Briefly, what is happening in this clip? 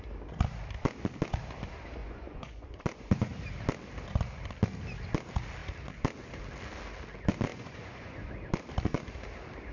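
Aerial fireworks display.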